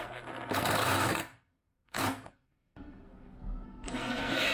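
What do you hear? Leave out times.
Makita cordless driver running in bursts as it drives screws into plywood.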